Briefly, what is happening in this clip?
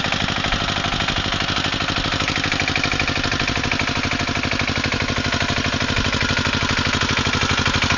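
Kamco power tiller's single-cylinder diesel engine running steadily under load with an even, rapid beat, driving cage wheels through a flooded paddy field.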